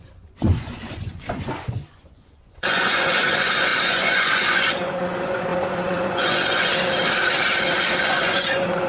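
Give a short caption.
A few short bursts from a handheld power tool driving into wood.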